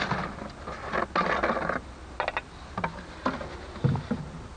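Water sloshing in a plastic antifreeze jug as it is shaken to rinse out leftover coolant, twice, then a series of light hollow knocks from the jug being handled. The loudest knock comes near the end.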